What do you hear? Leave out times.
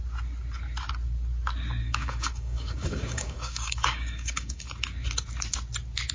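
Scattered clicks and taps of the CF210SP kit radio's small plastic case being handled and pressed together.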